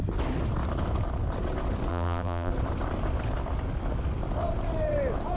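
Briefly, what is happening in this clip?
Mountain bike descending a dirt forest trail: a steady rumble of wind on the microphone over tyre noise on dirt and roots, with frequent clicks and rattles from the bike over bumps.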